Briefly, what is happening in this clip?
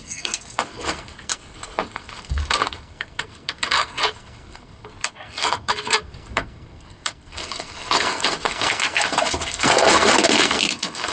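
Clear plastic shrink-wrap crinkling and crackling as it is peeled off a new skateboard deck.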